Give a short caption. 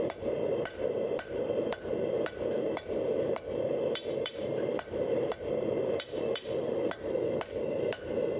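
Rounding hammer striking red-hot rebar on an anvil to draw it out.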